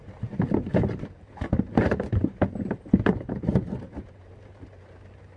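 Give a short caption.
Plastic upper radiator fan shroud being worked into place in the engine bay.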